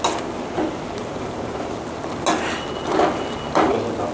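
A spatula scrapes and taps against a stainless steel kadai while stirring thick beetroot halwa. It gives a few faint, scattered clicks and scrapes over a quiet background.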